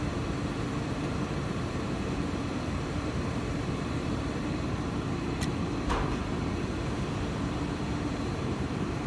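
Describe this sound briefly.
Steady fan-like hum of a workroom, with a few sharp clicks from handling the board test jig and its toggle clamp.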